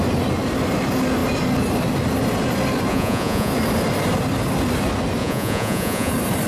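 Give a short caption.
Autorack freight cars rolling past at close range: a loud, steady rush of steel wheels on rail.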